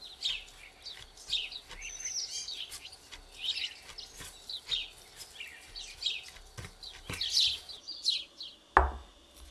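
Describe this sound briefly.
Small birds chirping and tweeting in the background, with scattered kitchen handling sounds.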